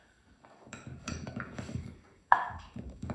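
Wooden spoon scraping and knocking against a non-stick frying pan as honey-coated fried dough balls are pushed out onto a ceramic plate: a run of irregular small clicks and taps, with one sharper knock about two seconds in.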